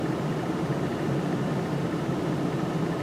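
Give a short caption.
Steady room noise of a classroom: an even low hum and hiss, like ventilation.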